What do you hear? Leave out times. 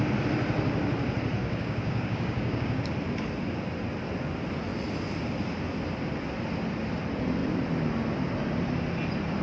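Suzuki Raider 150 Fi motorcycle engine running steadily while riding, under a continuous rush of wind and road noise.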